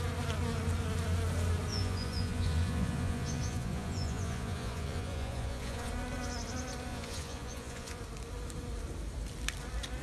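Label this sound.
insects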